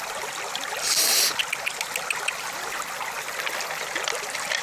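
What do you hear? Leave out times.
River water running and trickling steadily, with scattered clusters of quick clicks and taps and a few small splashes.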